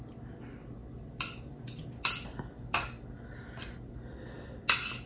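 A metal serving utensil clinking against a stainless steel pan and a bowl as fettuccine is lifted out of the pan, about five sharp clinks roughly a second apart.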